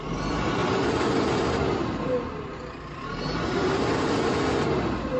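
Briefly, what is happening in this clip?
2017 JCB 3CX backhoe loader's diesel engine running.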